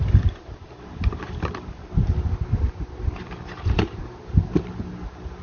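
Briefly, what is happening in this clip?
Hands handling a smartphone's cardboard box and its contents.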